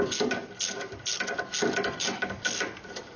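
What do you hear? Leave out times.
Small hand socket ratchet clicking in quick runs as a rear brake caliper bolt is run in tight.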